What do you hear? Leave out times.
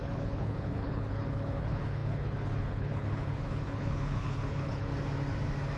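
Steady drone of ground machinery on an airport apron: a low, even hum over a rushing noise.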